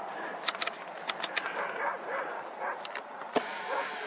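A handful of short, sharp clicks from the camera's buttons and controls being pressed while zooming and adjusting the settings, bunched in the first second and a half with one more about three and a half seconds in, over a faint steady hiss.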